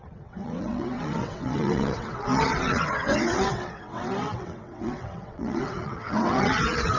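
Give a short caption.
Chevrolet Corvette V8 revving up and down over and over as its rear tyres squeal and skid through donuts.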